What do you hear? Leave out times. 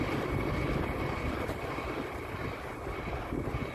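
Steady rumble of inline skate wheels rolling over pavement, with wind buffeting the phone's microphone and a few sharp clicks.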